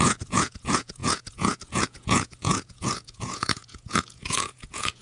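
Rabbits chewing and crunching leafy greens: a quick, even run of crisp bites, about three a second.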